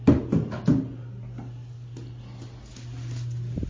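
A small homemade polymer bouncy ball knocking on a hard bathroom counter: three quick soft knocks in the first second and another faint one near the end. A steady low hum runs underneath.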